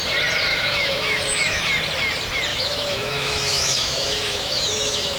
Coronel Segui, Provincia de Buenos Aires, Argentina - Morning
Morning, birds, wind, lambs